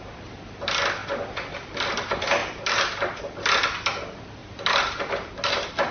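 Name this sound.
ratchet wrench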